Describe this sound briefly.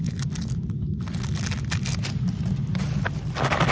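Paper medicine packet crinkling and rustling as it is handled and shaken to tip powder out.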